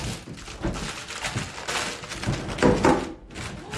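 Baking paper rustling and crinkling as it is fitted over the base of a metal springform cake pan, with several knocks and clunks of the pan's base and ring against the board.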